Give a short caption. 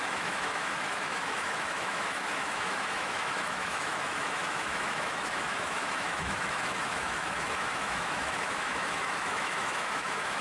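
Steady rain falling, an even hiss of many drops.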